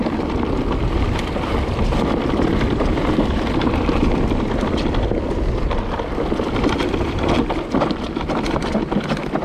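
Electric mountain bike descending a dirt forest trail: wind buffeting the camera microphone over the tyres rolling on dirt, with a dense patter of small knocks and rattles from stones, roots and the bike. The noise eases as the bike slows near the end.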